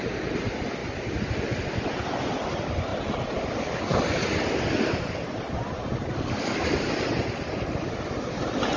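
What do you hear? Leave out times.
Small sea waves breaking on a sandy shore and washing up the sand and around rocks, a continuous surf hiss that swells with each wash.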